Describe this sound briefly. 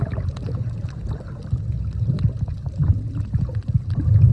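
Muffled underwater rumble of water moving around a submerged phone's microphone, surging and easing unevenly.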